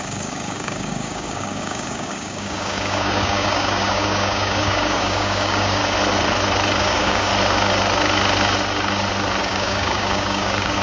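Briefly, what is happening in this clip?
Helicopter hovering, its rotor and turbine engines running steadily.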